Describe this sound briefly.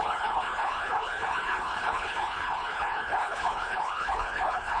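Fire engine siren on a fast yelp.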